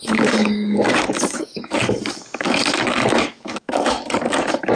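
Plastic lip gloss and lipstick tubes clattering and clicking against each other as a hand rummages through a drawer organizer of makeup, in repeated bursts of rattling with short pauses between.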